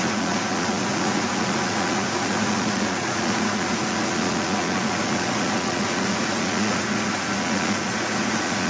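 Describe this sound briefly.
Large metal-working machine tool running on a thick steel bar, with a steady hum and hiss.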